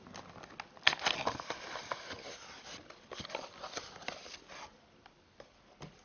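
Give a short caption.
Cardboard packaging and a paper instruction leaflet being handled during an unboxing.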